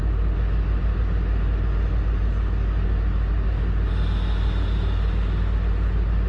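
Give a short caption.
MBTA Commuter Rail train running, heard inside the passenger coach as a steady rumble.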